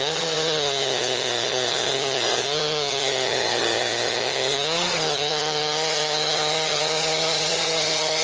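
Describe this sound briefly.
Stihl MS 271 Farm Boss two-stroke chainsaw running at high revs, cutting through a felled tree trunk. Its engine pitch sags and recovers now and then under load.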